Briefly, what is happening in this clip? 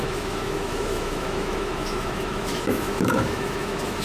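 Steady hum of kitchen machinery, with a few knocks and taps as pork and cheese are handled on a plastic cutting board.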